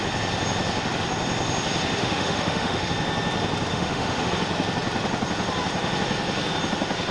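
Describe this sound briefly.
Boeing CH-47F Chinook helicopter running steadily, its Honeywell T55 turboshaft engines giving a steady high whine over the loud rotor noise.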